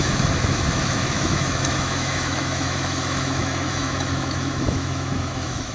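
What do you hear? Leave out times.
Caterpillar D5M crawler bulldozer's diesel engine running under load as the dozer pushes through brush and small trees, with branches cracking and snapping throughout.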